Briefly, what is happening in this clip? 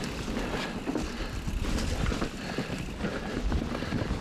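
Mountain bike riding down a rough trail: tyres rolling over the ground with frequent irregular knocks and rattles from the bike over bumps.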